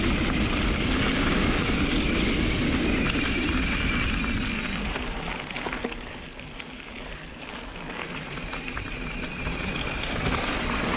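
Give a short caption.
Mountain bike riding a loose gravel dirt trail: wind rushing over the microphone, knobby Michelin tyres crunching and rumbling over the dirt, and the bike rattling.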